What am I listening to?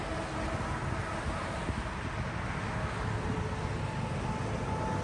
Sound effects > Vehicles
Sun Dec 21 2025 (3)
car, highway, road